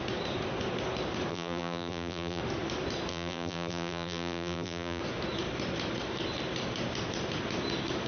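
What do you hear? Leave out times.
Plastic flour sieve tapped again and again by hand to sift wheat flour into a bowl: a faint, steady run of soft taps.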